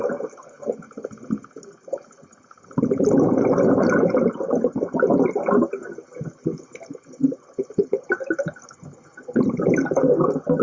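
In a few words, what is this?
scuba bubbles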